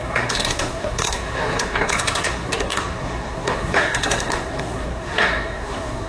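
A torque wrench's ratchet head is spun by hand on a harmonic damper bolt, its pawl clicking faintly in quick runs. Two sharper clicks follow later.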